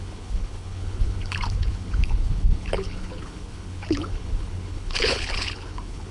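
A hooked chub splashing at the surface in shallow water at the bank: a few short splashes and gurgles, then a bigger splash about five and a half seconds in as a hand reaches into the water to land it. A low rumble runs underneath.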